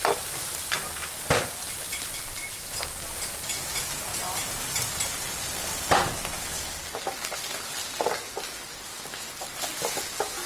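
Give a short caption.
Chicken and wide rice noodles sizzling in a steel wok over a high flame, with a metal ladle scraping and knocking against the wok at irregular intervals as the food is stir-fried.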